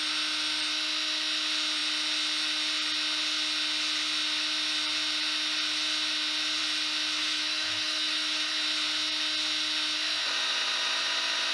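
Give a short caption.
Small electric lathe running steadily with a high motor whine, its pitch shifting slightly a few times, while a coarse sanding block rasps against the spinning balsa float body to shape it.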